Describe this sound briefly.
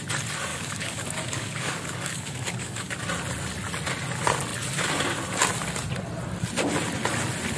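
Hands crumbling wet, dusty concrete chunks and gravel in a plastic basin of water: a steady gritty crackle with many small sharp clicks, and water sloshing and splashing as handfuls are stirred, squeezed and dropped back in.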